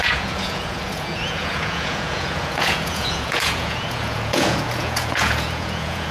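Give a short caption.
Rattan swords striking shields and armour in heavy-combat sparring: about nine sharp cracks, in quick groups of two or three.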